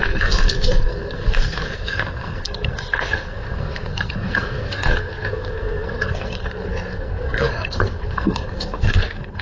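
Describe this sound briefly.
Bicycle being ridden: parts rattling and clicking irregularly over bumps, under a steady faint hum.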